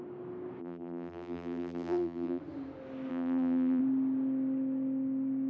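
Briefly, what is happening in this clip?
A McLaren Artura GT4 test car's twin-turbocharged 3.0-litre V6 accelerating past.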